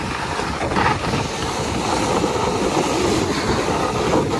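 Steady rushing noise of a steerable sled sliding down a snow slope, with wind buffeting the microphone.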